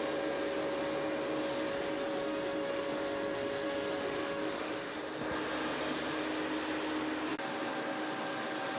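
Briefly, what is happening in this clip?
Steady machine noise on an air base apron: a loud hum with several whining tones, like turbine or generator equipment running. It changes abruptly in level and pitch several times.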